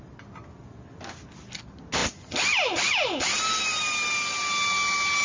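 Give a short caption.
GS-1017Q pneumatic screwdriver, a two-hammer type with handle exhaust, running free with no load.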